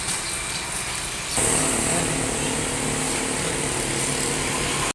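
A motor vehicle engine running at a steady pitch, coming in about one and a half seconds in over background street noise, then cut off abruptly near the end.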